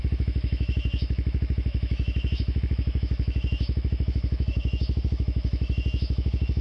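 Motorcycle engine idling close by, a steady even thumping of roughly nine to ten beats a second that does not change. A short high chirp repeats roughly every second over it.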